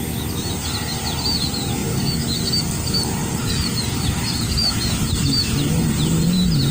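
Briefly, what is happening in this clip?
Small birds chirping faintly: a steady run of short, high, repeated calls over a low background.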